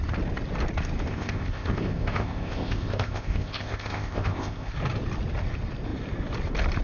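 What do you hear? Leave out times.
Wind buffeting the microphone, with a downhill mountain bike's tyres rumbling over rock and loose gravel at speed and constant small knocks and rattles from the bike as it takes the rough ground.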